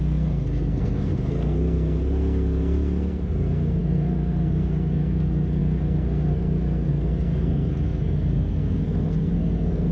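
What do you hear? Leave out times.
Side-by-side UTV engine, heard from the cab while the machine is driven along a rough trail.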